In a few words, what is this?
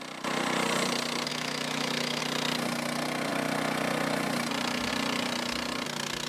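sawmill engine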